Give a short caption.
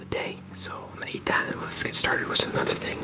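A person whispering, with hissy sibilants and no voiced tone.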